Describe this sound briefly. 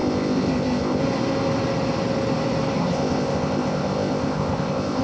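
Flatbed tow truck's engine running steadily.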